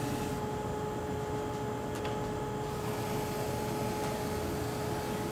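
Cavity wax sprayed from an aerosol can through a long extension wand into a car's rocker panel, hissing for about two seconds shortly after the start. A steady background hum runs underneath.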